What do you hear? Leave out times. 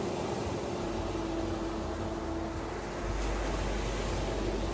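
Ocean surf washing onto a sandy beach, a steady rushing wash of waves.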